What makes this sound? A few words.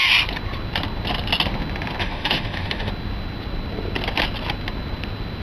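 toy motor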